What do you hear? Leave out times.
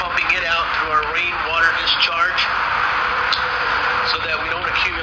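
Indistinct voices talking over the steady hiss of a pressure washer's water spray.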